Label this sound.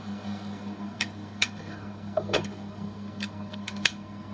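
tongs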